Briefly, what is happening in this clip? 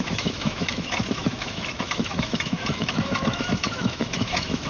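Bicycle ridden along a paved road: a constant run of irregular clicks and knocks from the bike rattling as it rolls, over a background of road and wind noise.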